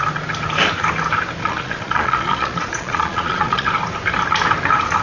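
Used engine oil trickling and dripping from a motorcycle's open drain-plug hole into a plastic drain pan during an oil change.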